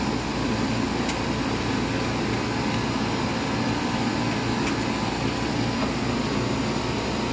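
Commercial freezer's outdoor condensing unit running steadily, compressor cut in and condenser fan turning. Two faint ticks come about a second in and again about four and a half seconds in.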